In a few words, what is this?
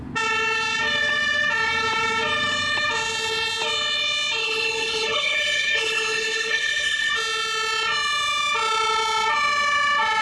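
siren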